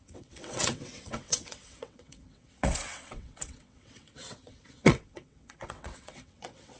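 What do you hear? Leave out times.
A laptop, a tablet and a stylus box being set down and handled on a desk: scattered knocks and taps of the devices against the desk and each other, with rustling and scraping of packaging in between.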